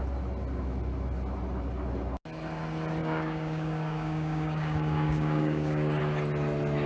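Propeller-driven light airplane flying overhead, its engine droning. About a third of the way in the sound breaks off for an instant, then resumes as a steadier drone with a clear pitched hum.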